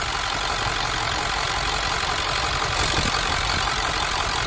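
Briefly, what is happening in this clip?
Ford 7.3 Powerstroke V8 turbo diesel idling steadily, heard up close from the open engine bay.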